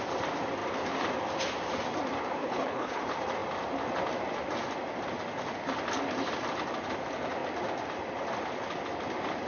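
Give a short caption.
JR East 201 series electric commuter train running at speed, heard from the driver's cab: a steady rumble of wheels on rail with a few faint clicks.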